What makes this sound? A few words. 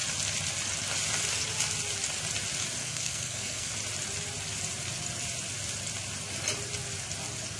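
frying onions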